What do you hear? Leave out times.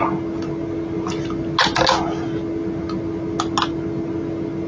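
Computer keyboard and mouse clicking: scattered single clicks.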